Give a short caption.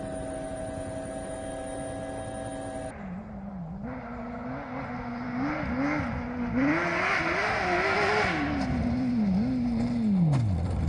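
Quadcopter drone's propellers giving a steady hum with several held whining tones.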